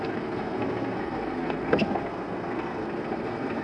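Safari vehicle's engine idling steadily, with one brief sharp sound about halfway through.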